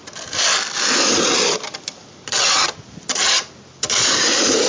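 Rough scraping and rubbing noises in four bursts of about half a second to a second each, separated by short quieter gaps.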